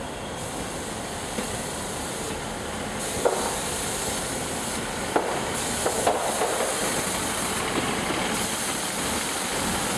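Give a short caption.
Class 158 diesel multiple unit moving past on the tracks: diesel engine running under the body.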